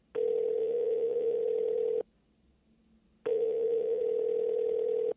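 Telephone ringback tone of an outgoing call ringing unanswered: a steady single-pitched tone that ends just at the start, then rings twice more for about two seconds each with short silent gaps.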